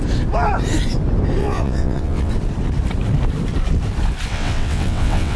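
Wind buffeting the microphone, a loud steady rumble, with faint voices. Water splashing near the end as a man runs into a lake.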